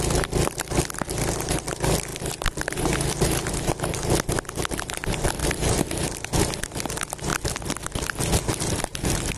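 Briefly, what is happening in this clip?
Rain and wind hitting the microphone of a handlebar-mounted camera on a moving motorcycle: a dense, steady crackle, with the motorcycle's engine faintly underneath.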